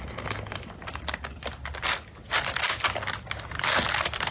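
Stylus scratching over paper as it traces an outline through transfer paper, with light crinkling of the paper sheets under the hand: a faint, irregular run of small scratches and ticks.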